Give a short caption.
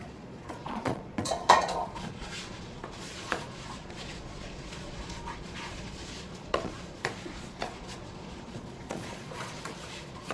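A spoon stirring carrot-cake batter by hand in a plastic mixing bowl, with irregular clacks and scrapes of the spoon against the bowl.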